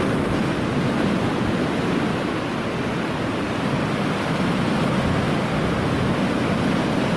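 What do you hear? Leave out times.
Sea surf washing with wind.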